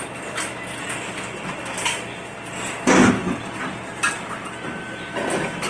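Scattered knocks and light metallic clatter as a threaded steel hanger rod is handled and pushed up against the ceiling, with one louder knock about two and a half seconds in.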